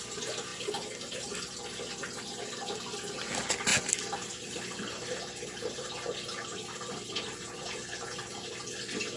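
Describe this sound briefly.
Rabbit chewing and biting through stalks of hay: scattered crisp crunching clicks, a few of them louder, over a steady hiss.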